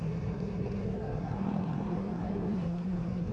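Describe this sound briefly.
Twin-cylinder race motorcycle engine running at a fairly steady speed, recorded onboard, with its pitch shifting and gliding a few times as the rider changes throttle and gears.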